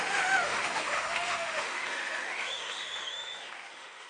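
Live audience applauding, the clapping fading away toward the end, with a high wavering whistle from the crowd about halfway through.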